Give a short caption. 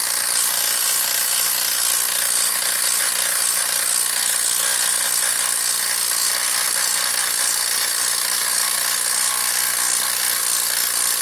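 DeWalt 12V brushless impact driver hammering steadily under load as it bores a 1-1/4 inch spade bit into a wooden board.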